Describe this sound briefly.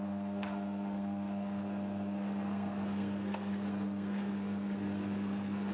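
Electric arc of a steel-mill ladle furnace running: a steady electrical hum with irregular crackles and pops from the arc.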